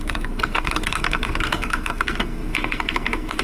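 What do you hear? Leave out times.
Continuous typing on a Discipline 65 mechanical keyboard fitted with 67 g Durock T1 tactile switches, in a wooden case: a dense run of key clicks and clacks with a few brief pauses.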